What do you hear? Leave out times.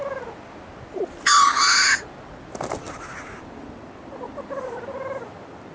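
Male black grouse displaying at a lek.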